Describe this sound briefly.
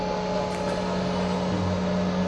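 CNC router running with a steady high-pitched hum.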